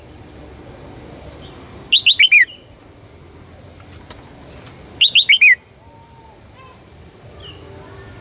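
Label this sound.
bulbul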